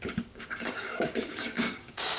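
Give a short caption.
FX Dreamline PCP air rifle being cocked with its side lever, a string of metallic clicks.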